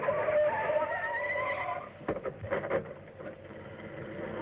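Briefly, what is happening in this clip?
Vintage automobile engines running at speed, their pitch rising and falling repeatedly as the cars accelerate and ease off, with a few sharp clicks. The sound is muffled, with no high end.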